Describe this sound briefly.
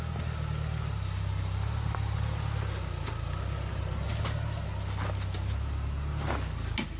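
Mitsubishi L300 4WD van's engine running at low revs as the van crawls over rocks, with a few sharp knocks along the way.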